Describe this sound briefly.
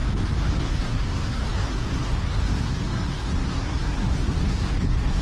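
Wind buffeting the microphone in an irregular low rumble over a steady rushing hiss of wind and water.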